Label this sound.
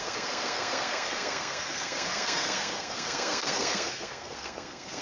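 waves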